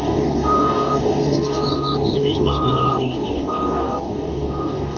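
Single-drum road roller's diesel engine running steadily while a reversing alarm beeps about once a second. Birds chirp in the middle. The sound cuts off abruptly near the end.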